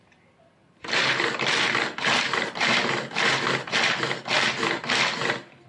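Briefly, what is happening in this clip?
Wonderchef pull-cord manual chopper chopping almond pieces and dried grapes.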